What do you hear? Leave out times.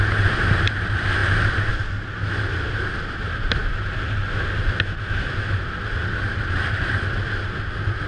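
Wind rushing over a skiing GoPro's microphone, with skis scraping and hissing on packed snow during a downhill run.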